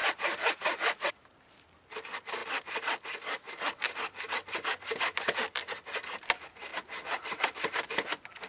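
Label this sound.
hand saw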